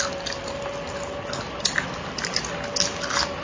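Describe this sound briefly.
Close-miked chewing and biting on crispy pata, deep-fried pork knuckle.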